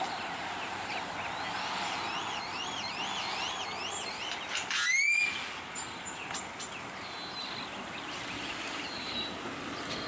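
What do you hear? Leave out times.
Birds chirping outdoors.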